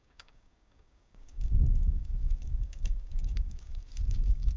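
Low, gusty rumbling buffets the microphone from about one and a half seconds in, over faint metal clicks of a spanner tightening the rear axle nuts of an electric bike.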